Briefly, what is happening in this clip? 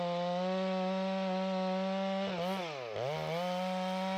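Two-stroke chainsaw with a 36-inch bar running at full throttle as it cuts down through a stump.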